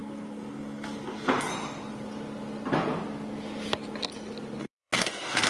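Wrench work on the engine mount bolts: a few sharp metallic knocks about a second and a half, three and four seconds in, over a steady low hum. After a brief drop-out, a quick run of clicking and rattling follows.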